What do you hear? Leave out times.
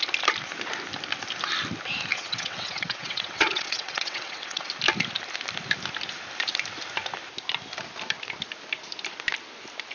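Mutton vadas deep-frying in hot oil.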